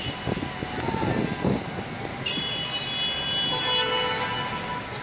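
Horns sounding over a steady noisy background. A high-pitched steady tone is held for about a second and a half from about halfway through, overlapped at its end by a short, lower horn toot, and another lower horn starts just before the end.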